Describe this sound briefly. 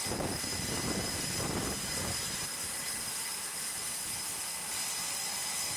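F/A-18 Super Hornet jet engines running on a carrier flight deck: a loud, steady roar with a high, steady whine.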